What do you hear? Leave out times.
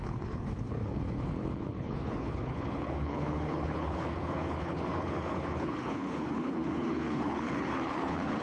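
Honda four-stroke motocross bike engine racing on the opening lap, revving up and down through the gears as it is shifted, with the engines of the surrounding pack mixed in, heard close from a helmet-mounted camera.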